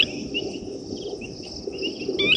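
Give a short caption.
Night insect chorus trilling steadily.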